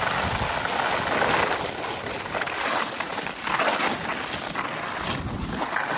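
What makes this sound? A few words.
skis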